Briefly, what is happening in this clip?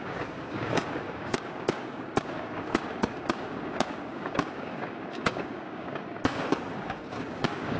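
Aerial fireworks shells bursting in rapid succession.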